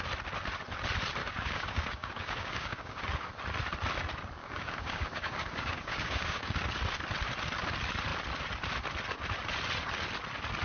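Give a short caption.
Steady wind rush and low rumble from a motorcycle cruising at highway speed, heard from the bike's handlebar-mounted camera.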